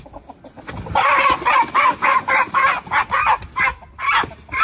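A chicken squawking loudly and repeatedly in alarm as it is grabbed by hand, starting about a second in, at roughly three or four squawks a second.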